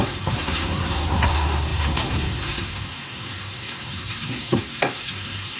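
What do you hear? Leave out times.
Chopped onion and garlic sizzling in oil in a wok. A spatula clicks and scrapes against the pan as it stirs.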